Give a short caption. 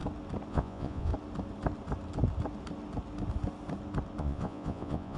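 CNC laser cutting machine at work on leather: a steady low machine hum under a continual run of irregular sharp ticks and clicks.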